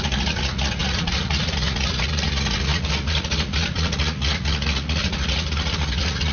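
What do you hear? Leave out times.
Cammed 454 big-block Chevy V8 running steadily after its rebuild.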